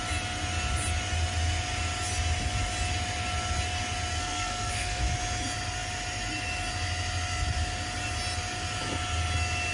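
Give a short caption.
Jeweller's rotary handpiece running with a steady high whine while its small burr grinds against a gold bracelet, with brief louder scrapes each time the burr bites the metal.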